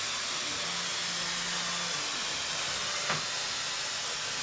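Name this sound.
hiss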